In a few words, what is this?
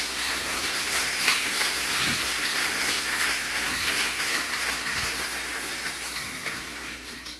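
applause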